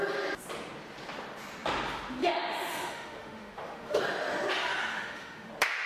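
People talking in a large, echoing room, with a dull thud about two seconds in and a sharp click near the end.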